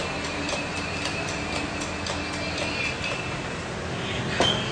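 Steady rhythmic ticking, about three ticks a second, over a high steady tone, with a couple of louder knocks near the end.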